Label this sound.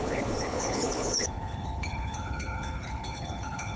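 chimes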